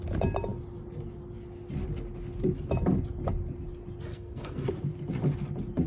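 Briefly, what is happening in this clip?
Potatoes being handled and set into a container to be weighed: a series of irregular knocks and thuds.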